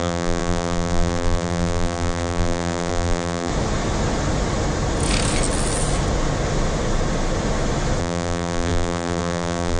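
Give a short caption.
Steady flight-deck noise of a Boeing 737-400 in flight: a constant rush of airflow and machinery.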